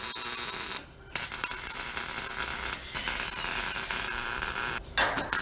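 Wire-feed welder arc running as a seam is welded on a Chevy C10 front crossmember, stopping briefly four times between short runs.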